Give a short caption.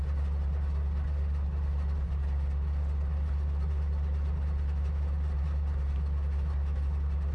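Log truck's engine idling steadily, with a few sharp metal clanks as the side loader's arms are handled.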